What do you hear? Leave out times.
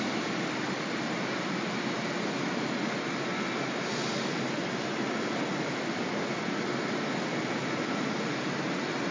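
Steady, loud machinery noise from a running stainless-steel rotary screw blancher and its vibratory discharge conveyor.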